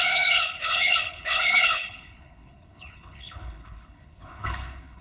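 Indian peafowl calling: three loud, nasal calls in quick succession, each rising then falling in pitch, over the first two seconds.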